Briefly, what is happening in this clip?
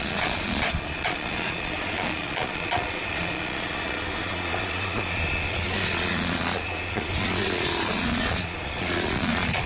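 Electric motor spinning a sanding drum, with a wooden spatula pressed against the abrasive sleeve in repeated strokes: a rasping, grinding rush over a steady motor hum.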